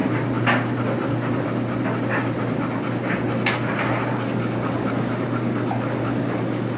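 Golden retriever mother panting softly, with a few short faint squeaks from her two-week-old nursing puppies. A steady low hum runs underneath.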